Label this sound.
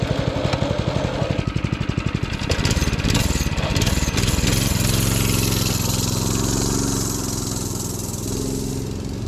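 mini bike engine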